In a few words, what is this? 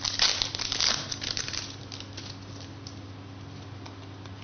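card pack wrapper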